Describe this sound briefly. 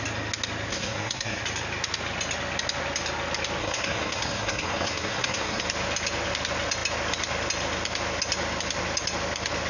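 Massey Ferguson 240 tractor's three-cylinder diesel engine running steadily under load, driving a tubewell pump through a long flat belt.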